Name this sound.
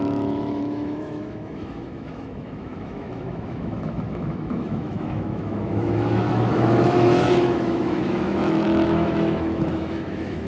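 race car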